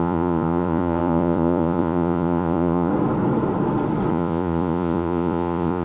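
Recorded sound-art excerpt played over loudspeakers in a hall: a dense, steady drone with a few held tones drifting in and out.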